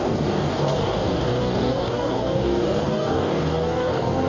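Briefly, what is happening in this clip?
1929 Ford Model AA truck's four-cylinder side-valve engine heard from inside the cab as the truck pulls away and accelerates.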